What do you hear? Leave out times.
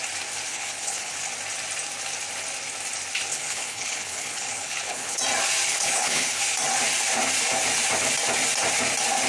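Onion, chilli and tomato masala sizzling steadily in a metal kadai.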